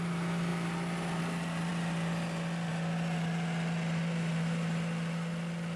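Diesel pickup engine, a Dodge Ram's Cummins inline-six, running hard at a steady, unchanging pitch while dragging a weight-transfer pulling sled through dirt.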